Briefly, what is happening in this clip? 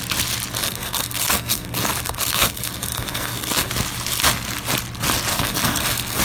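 A black plastic bubble mailer crinkling and rustling as it is handled and torn open by hand.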